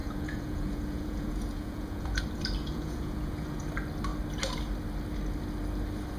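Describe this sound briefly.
Aquarium water dripping.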